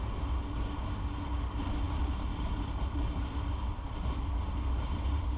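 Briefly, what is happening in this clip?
Motorcycle on the move through city traffic: a steady engine and wind rumble, heaviest in the low end.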